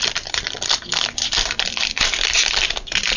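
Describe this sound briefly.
Foil wrapper of a Pokémon booster pack crinkling and tearing as it is opened by hand.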